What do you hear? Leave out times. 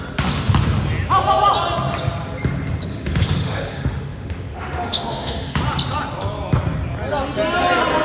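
Indoor volleyball play in a gymnasium: players shouting calls and chatter, echoing in the hall, with sharp smacks of the ball being served and passed.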